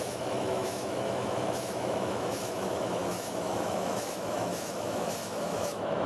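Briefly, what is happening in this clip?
Passenger train cars rolling past close by, a steady rumbling rush of wheels on rail.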